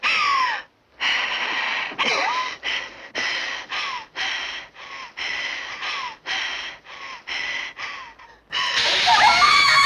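A woman's hissing, gasping breaths in quick succession, about a dozen, each with a short squeal falling in pitch. Near the end comes a louder, drawn-out shriek, as she cries out in pain at a cross held to her face.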